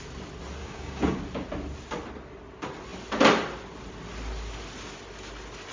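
Off-camera handling noises as someone rummages for a plastic carrier bag: two short knocks, the louder about three and a half seconds in, over low room noise.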